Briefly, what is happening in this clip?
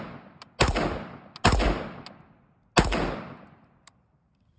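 AR-15 rifle firing about fifteen shots in irregular strings.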